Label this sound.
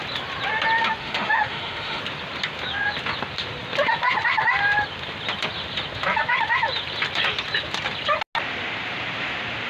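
chicken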